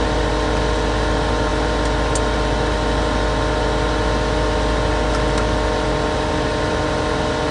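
Steady hum with several constant tones from a running 2021 Mercedes-Benz GLC300, heard inside the cabin. A faint click comes about two seconds in and another about five seconds in.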